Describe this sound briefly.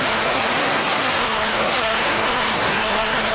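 Small waterfall pouring over rocks into a pool: a steady, even rush of falling water.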